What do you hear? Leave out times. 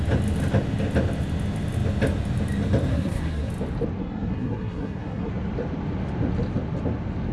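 Indian Pacific passenger carriage running along the track, heard from inside: a steady rumble of wheels on rail with many small clicks and rattles.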